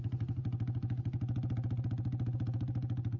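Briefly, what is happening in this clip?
Yamaha Raptor drag quad's engine idling steadily.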